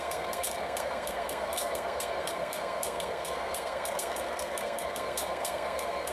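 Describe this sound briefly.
Class 67 diesel locomotive's EMD two-stroke V12 engine idling steadily at a standstill, with a fast, even clatter.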